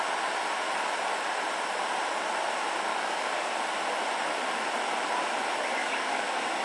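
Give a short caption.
Steady, even hiss of outdoor background noise.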